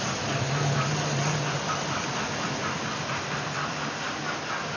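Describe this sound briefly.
Model steam locomotive sound decoder on a running model railway, chuffing in an even rhythm with hissing steam, over the rumble of several model trains on the track.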